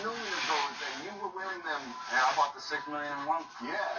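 A hand or object rubbing and sliding across a hard tabletop for the first two and a half seconds or so, under a quiet voice.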